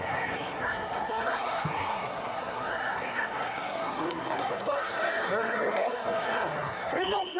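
Football stadium crowd yelling and cheering during a running play, many voices overlapping, growing louder about four and a half seconds in.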